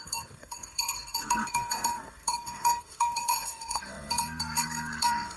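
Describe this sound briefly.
Cowbell on a cow's neck strap clanking in an uneven rhythm as the cow walks, each clank ringing with the same bright tone.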